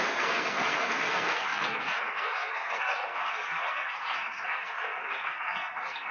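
An audience applauding, loudest at the start and slowly dying down.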